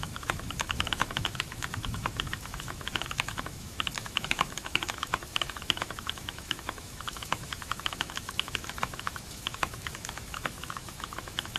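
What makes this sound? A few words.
keyboard typing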